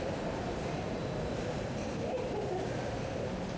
Walla from outside of a Medellin's metro station Stereo. Recorded with Zoom H3-VR.